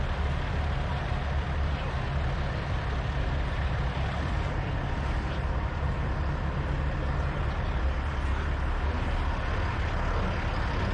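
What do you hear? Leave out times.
Diesel semi truck engines idling.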